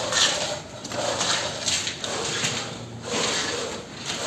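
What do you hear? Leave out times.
Wet cement mortar poured from a bucket into the gap behind a wall tile: gritty sliding and slopping in uneven bursts as the bucket is tipped and shaken.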